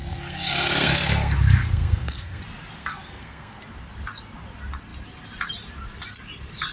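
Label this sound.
wind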